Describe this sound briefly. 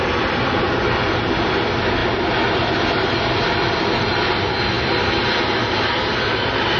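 C-17 Globemaster III's four turbofan engines running steadily as the jet passes low overhead, a loud, even roar.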